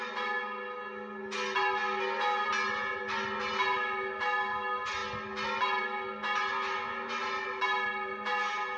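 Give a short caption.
The church tower's bells are rung all together in a Spanish volteo general, the bells swung full circle.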